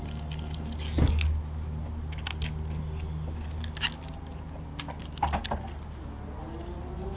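Crinkling and sharp clicks of foil and small plastic dog-food trays being opened and handled by hand.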